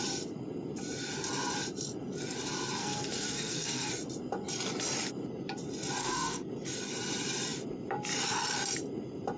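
A wooden spatula scraping and stirring in a non-stick frying pan, like stir-frying: about nine short scraping strokes with brief pauses between them. A few sharp clicks fall between the strokes, and a faint steady hum runs underneath.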